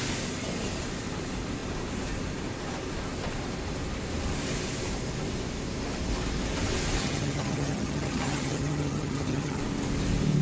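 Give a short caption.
Inside the cab of a Mitsubishi Fuso truck driving in heavy rain: a steady hiss of rain and tyres on the wet road over the low running of the diesel engine, with a few louder swishes now and then.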